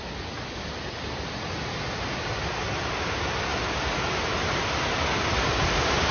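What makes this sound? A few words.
waterfall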